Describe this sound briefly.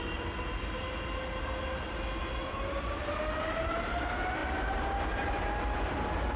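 Twin-engine widebody jet airliner's engines spooling up for take-off.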